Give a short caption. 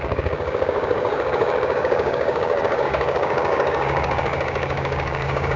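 Light two-bladed helicopter approaching, hovering low and setting down, its main rotor beating in rapid, steady pulses over a low engine drone.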